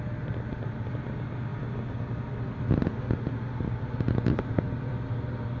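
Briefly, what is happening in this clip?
A steady low hum.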